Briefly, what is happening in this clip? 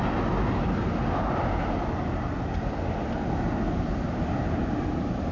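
Twin-engine jet airliner taking off, its jet engines at takeoff thrust.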